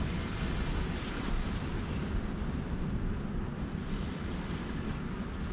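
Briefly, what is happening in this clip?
Wind noise on the microphone over a steady wash of surf on the shore.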